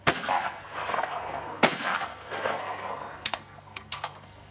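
Two shotgun shots about a second and a half apart, each followed by a fading echo, then a few smaller sharp clicks.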